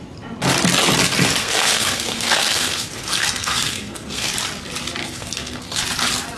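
A small candy wrapper crinkling as it is picked and pulled open by hand. It starts abruptly about half a second in and rustles on and off until just before the end.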